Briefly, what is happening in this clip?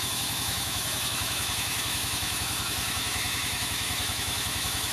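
Engine-driven sawmill band saw running steadily as it rips lengthwise through a squared timber beam, a constant engine drone with a high-pitched blade sound over it.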